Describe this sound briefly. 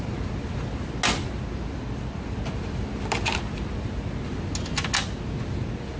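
Sharp clicks and taps of tools and parts being handled.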